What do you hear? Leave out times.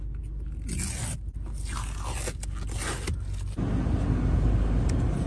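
Clear plastic protective wrap being peeled and crumpled off a new car's interior trim: crackling, scraping bursts with a few sharp clicks.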